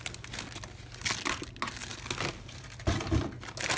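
Clear plastic packaging and plastic shopping bags crinkling and rustling as they are handled, in irregular crackles that are loudest about one and a half seconds in.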